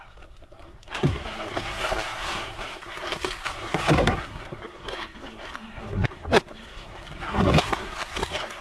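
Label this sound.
water splashing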